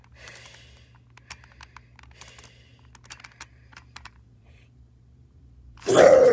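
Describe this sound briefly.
Light clicks and rustling of plush toys being handled.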